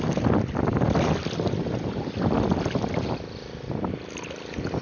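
Muddy lake water sloshing and splashing around a wader hauling in a cast net, in irregular surges, with wind buffeting the microphone.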